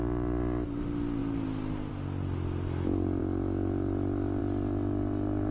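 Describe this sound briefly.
Motorcycle engine running at cruising speed under wind noise.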